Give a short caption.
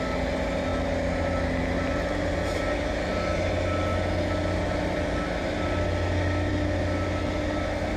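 Diesel engine of a tracked earth-moving machine running steadily, with its reversing alarm beeping at an even pace.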